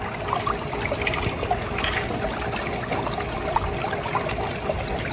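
Water trickling softly in a small plastic pool, a steady wash with no pauses.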